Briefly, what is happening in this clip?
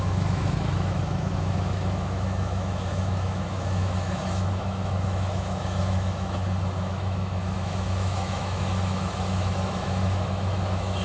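Kubota DC70 combine harvester's diesel engine running steadily as the machine tracks slowly through boggy mud.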